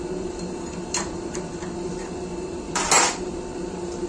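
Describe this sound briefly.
A steady hum with a few sharp knocks as an abrasive flap wheel is handled and fitted onto a bench grinder's spindle.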